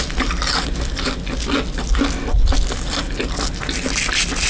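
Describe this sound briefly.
Close-miked eating of breaded, deep-fried cheese sticks: crisp crunching and crackling of the crumb coating in repeated bouts, with chewing between them.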